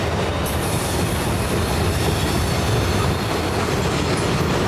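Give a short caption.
Freight train's empty gondola cars rolling past close by: a steady heavy rumble of wheels on rail, with thin high-pitched wheel squeal coming and going.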